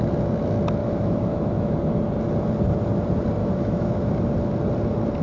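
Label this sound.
engine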